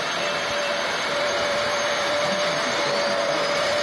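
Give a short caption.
Several Dyson vacuum cleaners running together.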